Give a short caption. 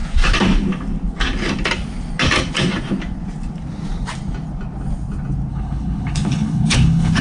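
Scattered metallic clanks and knocks of a steel bar and hand tools being handled and set in a bench vise.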